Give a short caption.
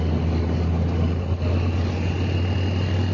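Engine hum and road noise of a vehicle driving along a city road, with passing traffic, heard from the moving vehicle.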